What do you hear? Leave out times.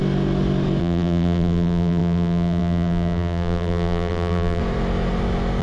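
Yamaha R3's 321 cc parallel-twin engine running while riding, its pitch climbing and dropping back several times as the revs change.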